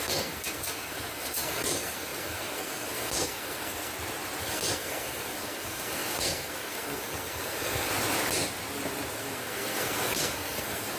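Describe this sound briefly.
Sledgehammer blows on red-hot breaker-chisel steel on an anvil, hand forging.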